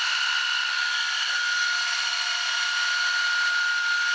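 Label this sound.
hair clipper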